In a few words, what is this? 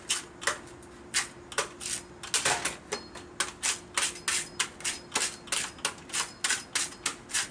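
knife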